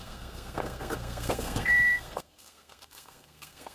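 Small Kia pickup truck's engine running as it drives off along a concrete farm road, with one short, steady high beep about two seconds in. The sound cuts off suddenly at about two and a half seconds, leaving only a faint background.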